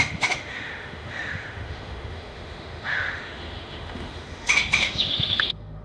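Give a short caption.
Caucasian squirrels calling.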